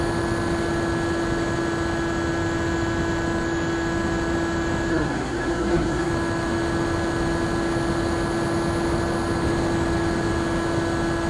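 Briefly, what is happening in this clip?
Bixler 2 RC plane's brushless electric motor (NTM 35-30A 1400kv) spinning a 9x6 propeller at a steady throttle, heard from the onboard camera: a steady whine holding one pitch over a constant hiss.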